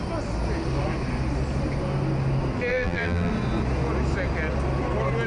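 Busy city street ambience: a steady low hum of idling traffic engines with snatches of passers-by talking, one voice clearest about two and a half seconds in.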